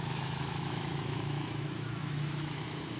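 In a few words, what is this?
engine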